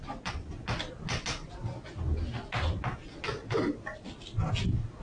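Chalk tapping and scratching on a chalkboard as figures are written: a string of faint, irregular ticks.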